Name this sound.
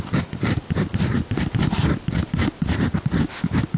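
ballpoint pen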